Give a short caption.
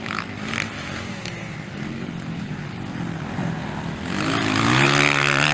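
Honda CRF230 dirt bikes' single-cylinder four-stroke engines racing around a motocross track.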